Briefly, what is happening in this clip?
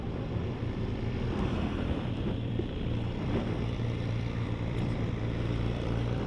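Motorcycle engine running steadily at low road speed, heard from the rider's seat, mixed with wind and road noise on the microphone.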